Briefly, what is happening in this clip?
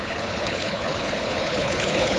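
Model trains running on the layout's track.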